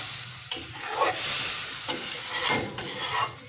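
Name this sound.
cooking pan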